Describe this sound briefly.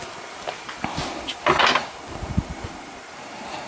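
Handling noise from a bundle of LED pixel strings on a wooden workbench: about eight short, irregular clicks, knocks and rustles as one string set is unplugged from its connector and another is plugged in.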